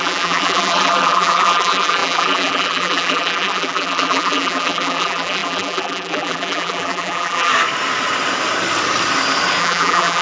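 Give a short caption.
Model railway trains running.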